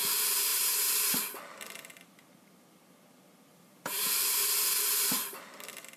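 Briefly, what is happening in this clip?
Bird Mark 8 pneumatic respirator cycling into a test lung.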